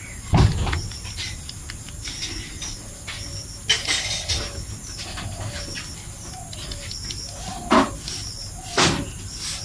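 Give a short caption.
Young rabbits eating grass: irregular crisp clicks and rustles of grass stalks being bitten and pulled, with a few louder snaps and knocks spread through, over a faint steady high-pitched hiss.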